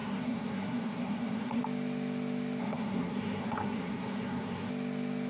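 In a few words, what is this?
computer mouse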